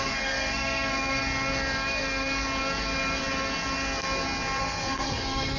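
Engine and hydraulic drive of the Grand Éléphant walking machine running steadily as it moves: a low rumble with a steady whine of several held tones above it. Two sharp clicks come about four and five seconds in.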